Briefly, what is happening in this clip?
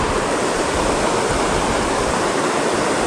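Steady rushing of river water flowing around and past the wading angler.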